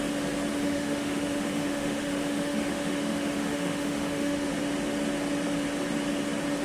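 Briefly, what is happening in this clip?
Variable frequency drives in an electrical cabinet running: a steady electrical hum with a higher tone above it, over the even whoosh of cooling fans, unchanging throughout.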